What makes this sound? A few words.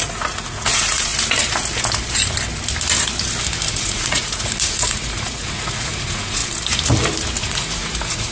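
frying egg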